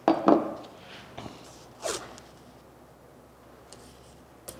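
Blue painter's tape being pulled off the roll and pressed onto a wooden rudder, a zipper-like rasp. The rasps come in short pulls: the loudest near the start, another about two seconds in, and a small click near the end.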